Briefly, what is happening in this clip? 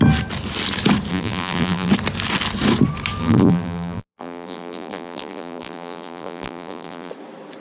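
Hands stretching, squeezing and tearing thick slime in a glass bowl: a run of sticky crackles and sharp pops as it pulls apart, loudest in the long middle stretch.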